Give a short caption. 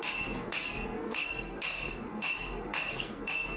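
Hand hammer blows on red-hot steel on an anvil, forging a blade.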